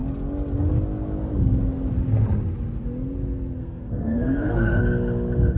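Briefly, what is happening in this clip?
BMW G80 M3 Competition's twin-turbo 3.0-litre inline-six heard from inside the cabin, revving up and easing off under hard acceleration.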